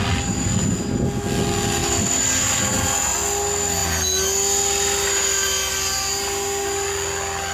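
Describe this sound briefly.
Align T-Rex 500 electric RC helicopter flying: a steady high motor whine over the rotor blades' whoosh, swelling and fading as it manoeuvres.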